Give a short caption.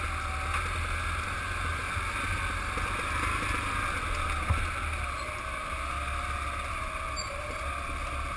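Motorcycle running steadily along a rough dirt track, its engine and tyre noise mixed with a low wind rumble on the bike-mounted camera's microphone.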